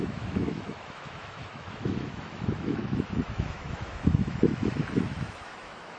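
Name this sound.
wind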